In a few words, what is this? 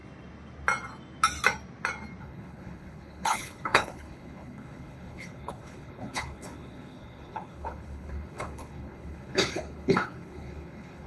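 spoon and bowl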